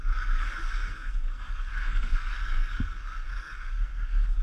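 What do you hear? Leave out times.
Skis sliding and scraping over packed snow, a steady swishing hiss that swells and fades, with wind rumbling on the microphone.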